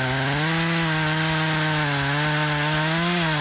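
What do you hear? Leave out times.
Top-handle chainsaw cutting through a thick tree limb. Its pitch rises and falls as the chain bites and eases off, and several times it drops away nearly to a stop before speeding back up.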